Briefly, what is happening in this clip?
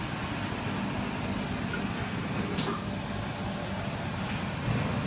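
Steady low hum of workshop machinery.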